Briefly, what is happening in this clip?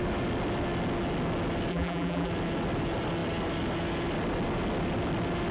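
Wind rushing over the microphone of a camera mounted on a flying AXN radio-controlled model plane, with its electric motor and propeller whining under power.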